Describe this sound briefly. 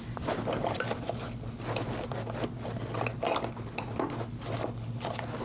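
Steel hair-shear blades clicking and scraping as the shear is opened, closed and handled while feeling for a rough spot on the blade: many light, irregular metal clinks and scrapes over a steady low hum.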